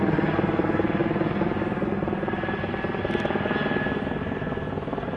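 Helicopter flying overhead and away, its rotor chop steady and slowly fading as it recedes.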